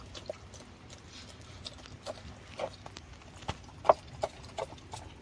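Young Jindo puppies and their mother shifting about on a vinyl mat: irregular soft clicks and taps of paws and claws, one sharper tap about three and a half seconds in.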